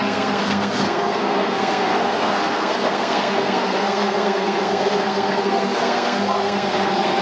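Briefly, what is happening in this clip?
Several Caterham Seven race cars passing at racing speed, their engine and exhaust notes overlapping into one steady sound that shifts a little in pitch as the cars go by.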